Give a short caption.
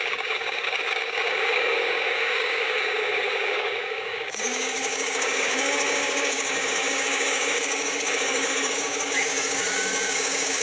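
Heng Long 1:16 radio-controlled Panther tank running.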